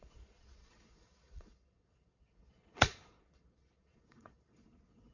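A 58-degree golf wedge striking the ball: one sharp, crisp crack about three seconds in.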